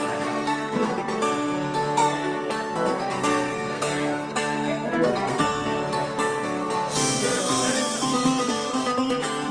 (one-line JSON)
{"title": "Subida Ecuador, Valparaiso, Chile - Singing during a funeral, during wake of Jorge Montiel (Valparaiso, Chile)", "date": "2015-11-21 23:00:00", "description": "During the wake of the death Jorge Montiel, Manuel Sánchez Payador sing to his memory, improvising in \"décimas\".\nVoices of the people around in background.\nRecorded in Valparaiso, Chile, during a residency at Festival Tsonami 2015.\nRecorded by a MS Setup Schoeps CCM41+CCM8\nIn a Cinela Leonard Windscreen\nSound Devices 302 Mixer and Zoom H1 Recorder\nSound Reference: 151121ZOOM0015", "latitude": "-33.05", "longitude": "-71.62", "altitude": "46", "timezone": "America/Santiago"}